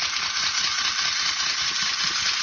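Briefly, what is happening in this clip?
Battery-operated flying bald eagle toy running: its small electric motor and gear train whir steadily with a fast, even clatter as the wings flap. The gears have been replaced in a repair and are holding up.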